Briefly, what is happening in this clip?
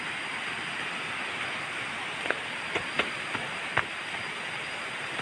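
Steady rushing of a nearby river.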